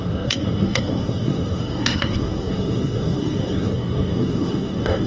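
Meat cooking on a Fire Maple portable gas burner and griddle: a steady low rush with sharp metallic clinks, two about half a second and a second in, and a quick pair a little after two seconds.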